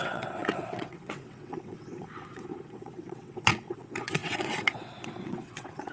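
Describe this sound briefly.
A big metal pot of balbacua stew bubbling at a hard boil over a wood fire, while a metal ladle stirs it, clinking and scraping against the pot.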